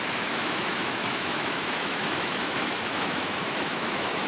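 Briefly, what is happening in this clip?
The Yarra River in flood, swollen after record rains, rushing through brown rapids over rocks. It makes a loud, steady roar of white water.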